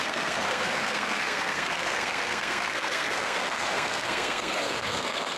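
Audience applauding steadily after a punchline, easing slightly near the end.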